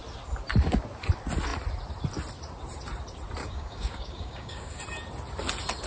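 Footsteps and a few short knocks as someone walks up across the allotment, irregular, with the loudest knock about half a second in.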